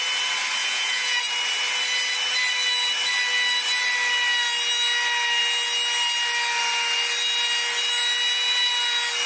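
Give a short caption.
Electric trim router running at full speed, its bit cutting into a wooden board. There is a steady high whine over a hiss of chipping wood, and the whine wavers and dips in pitch several times as the router is pushed through the cut.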